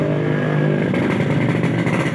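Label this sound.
vehicle engine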